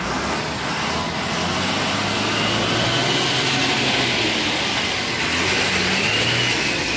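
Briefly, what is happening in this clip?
Tata truck's diesel engine running under load as the heavy truck crawls over loose rubble, its pitch rising and falling slowly.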